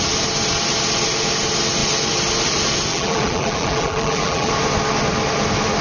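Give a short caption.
Steady drone of running industrial machinery with several steady hum tones.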